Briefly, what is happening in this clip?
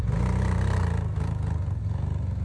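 Quad bike (ATV) engines on sand.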